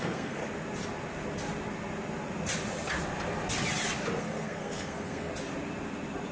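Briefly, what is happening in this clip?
Automatic dry offset pail printing machine running: a steady mechanical hum.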